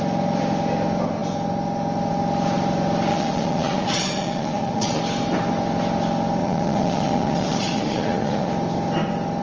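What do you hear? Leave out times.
Steady, muffled machine hum with a constant droning tone, heard through glass, with a few faint clicks scattered through it.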